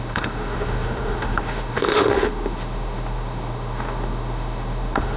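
Three sharp taps, the first within half a second, the next about a second later, the last near the end, and a scratchy rustle of about half a second roughly two seconds in, the loudest sound. A steady low electrical hum runs underneath.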